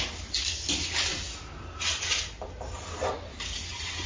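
Several short scratchy scraping strokes of marking-out tools against a plasterboard ceiling, sharpest in the first second.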